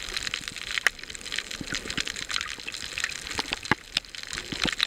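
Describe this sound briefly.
Underwater sound picked up by a snorkeler's camera on a coral reef: a steady watery hiss full of sharp clicks and crackles.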